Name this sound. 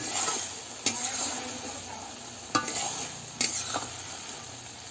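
stir-frying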